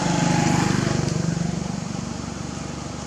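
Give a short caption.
A motor vehicle passing on the road.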